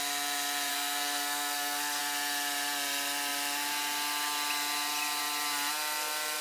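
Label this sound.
band sawmill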